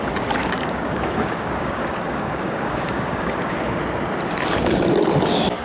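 Mountain stream water rushing steadily, with a few faint clicks about half a second in and a louder rush with sharp clicks for the last second and a half.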